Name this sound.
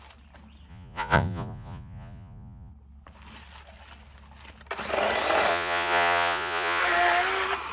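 power tool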